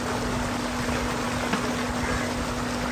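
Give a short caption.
Water gushing steadily from a pipe into a concrete tank while a steel tub of goat trotters is rinsed and tipped out under it, with a steady low hum beneath.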